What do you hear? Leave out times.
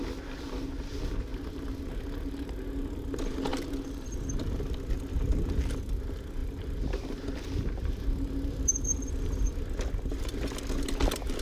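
GT Aggressor Pro mountain bike rolling fast along a dirt trail: tyre noise with a running clatter of small knocks and rattles over the bumps, under a low wind rumble on the microphone. A few short high squeaks come and go.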